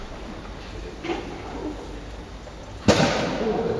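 A single sharp smack about three seconds in, ringing on in a large hall, over the low murmur of a seated crowd.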